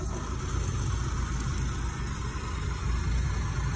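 Fishing boat's engine idling steadily, a low rumble with no change in pace, while the crab-pot line is hauled aboard.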